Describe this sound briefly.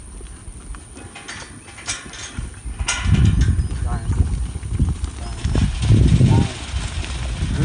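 Dorper sheep bleating now and then.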